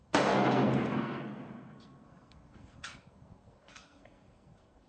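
A single rifle shot from a semi-automatic 6.5 Creedmoor AR-10-pattern rifle goes off about a third of a second in, with a long echoing tail that fades over about a second and a half. Two light clicks follow later.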